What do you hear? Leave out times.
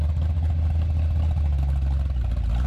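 Car engine running at a low, steady rumble close by.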